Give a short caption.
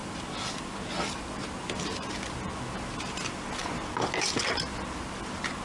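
Fingers rubbing and pressing a glued strip of paper down onto a card tag: a run of faint, short rubbing strokes.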